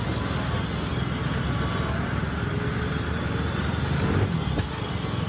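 Water tanker truck moving slowly with its engine running, under a steady hiss of water spraying from its front nozzles onto the road.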